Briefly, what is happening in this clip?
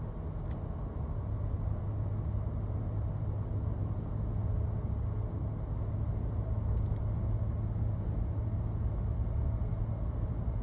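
Steady road noise of a car driving at highway speed, a low drone with an engine hum that shifts in pitch now and then.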